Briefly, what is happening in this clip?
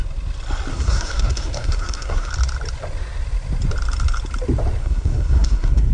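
Wind buffeting an open camera microphone on a small boat at sea, a steady low rumble with water slapping and gurgling against the hull.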